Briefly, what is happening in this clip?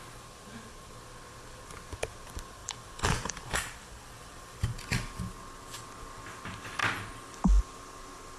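Scattered sharp clicks and knocks of handling.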